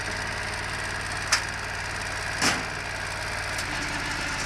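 Small engine running steadily, driving the hydraulics of a home-built firewood processor, its note shifting about four seconds in. A sharp wooden click about one and a half seconds in and a louder thud a second later, as a log comes into the splitter chute.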